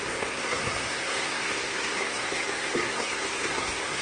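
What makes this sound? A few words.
frying meat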